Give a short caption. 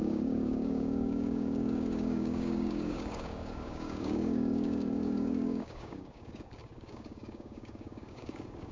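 Honda Pop's small single-cylinder four-stroke engine pulling under load on a rocky dirt track.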